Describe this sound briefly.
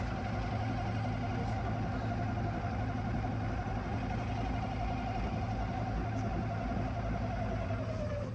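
CrossRC BC8 RC truck driving.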